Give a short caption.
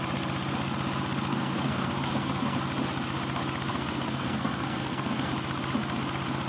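Engine-driven corn sheller running steadily, its engine humming under the clatter of the threshing drum and blowers, with shelled kernels rattling out into basins.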